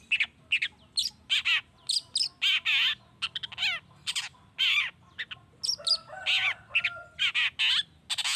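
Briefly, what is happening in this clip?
Long-tailed shrike (cendet) singing a fast, varied chatter of short, sharp notes with brief gaps, broken by a few lower, harsh squawks.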